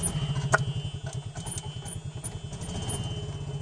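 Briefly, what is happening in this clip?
A golf cart's small engine running with a rapid low putter.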